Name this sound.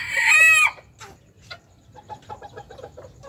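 rooster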